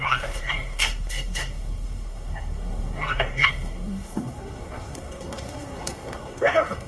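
Parakeet giving three short rising chirps, each a few seconds apart, with a few sharp clicks between the first two.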